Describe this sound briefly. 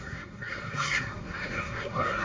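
Young children's voices at play, calling out, with quack-like calls among them.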